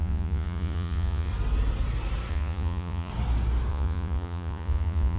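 Road traffic noise: a steady low rumble, with a vehicle passing by and swelling then fading about one and a half seconds in.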